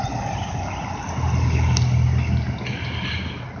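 A full-size van driving past on the street: a low engine and road rumble that eases, then swells again through the middle, with one sharp click about two seconds in.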